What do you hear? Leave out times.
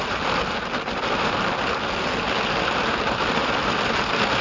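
Thunderstorm rain falling on a vehicle's roof and windshield, heard from inside the cabin.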